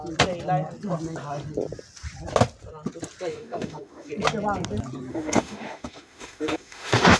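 People talking while a hoe digs into wet mud, with a few sharp knocks of the blade striking and a louder double knock near the end.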